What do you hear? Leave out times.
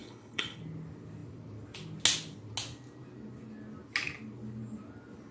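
Boiled seafood shells being cracked and pulled apart by hand: a few sharp snaps and clicks.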